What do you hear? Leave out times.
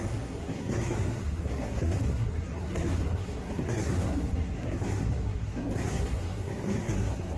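Double-stack intermodal train of container well cars rolling past: a steady rumble of steel wheels on rail, with clicks and clacks repeating throughout as the wheels cross rail joints.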